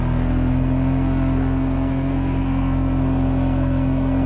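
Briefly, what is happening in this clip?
Polaris Sportsman 570 ATV's single-cylinder engine running steadily while the quad is ridden at an even speed.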